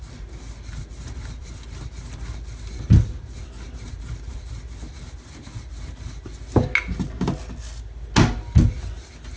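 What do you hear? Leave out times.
Wooden rolling pin rolling out a sheet of dough on a countertop: a low steady rubbing, broken by sharp knocks of the pin against the counter, about eight over the stretch.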